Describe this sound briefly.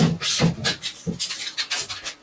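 Screws being turned in by hand with a screwdriver into a car window regulator assembly.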